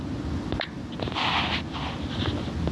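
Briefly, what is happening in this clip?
Typing on a smartphone's touchscreen keyboard: irregular short taps, some in quick runs of two or three.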